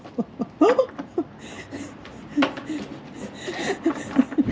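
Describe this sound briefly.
Spraying water from a hose spigot tapering off as the tap is turned.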